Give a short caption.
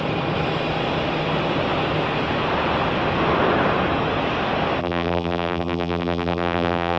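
Airliner jet engines running, a steady rush.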